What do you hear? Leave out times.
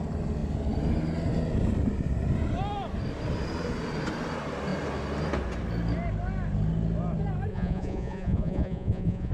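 A small Suzuki Jimny 4x4's engine revving up and down repeatedly as it climbs and crawls over dirt mounds, with people's voices in the background.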